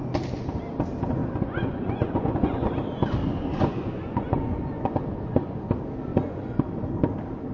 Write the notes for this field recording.
This year it was more firecrackers and bangers instead of fireworks rockets.